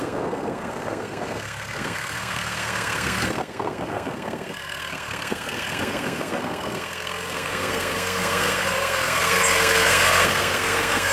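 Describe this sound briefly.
A 1989 Case 580K backhoe's Case 4-390 four-cylinder diesel engine running as the machine drives past.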